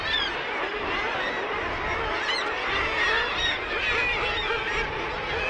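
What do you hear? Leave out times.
Seabird colony calling: a dense, unbroken chorus of many birds' cries overlapping one another.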